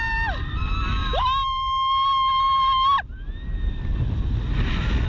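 A rider screaming during a fairground ride: long, steady-pitched screams, the highest held for about two seconds, with another starting near the end. Wind buffets the microphone throughout.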